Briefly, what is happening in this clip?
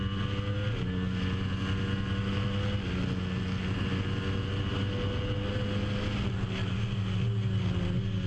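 Ducati Panigale V4's 1103 cc V4 engine pulling hard at high speed.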